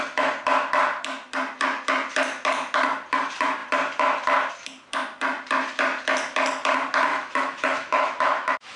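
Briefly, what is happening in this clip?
Byō tacks being hammered into the leather head of a taiko drum.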